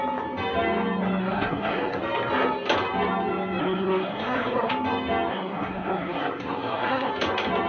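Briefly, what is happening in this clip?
Change ringing on a heavy ring of church bells in the tower, heard from the ringing chamber below: a steady, continuous run of overlapping bell strikes, each bell ringing on.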